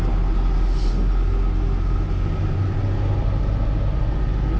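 GAZelle Next light truck driving, its engine and road noise heard as a steady low rumble from inside the cab.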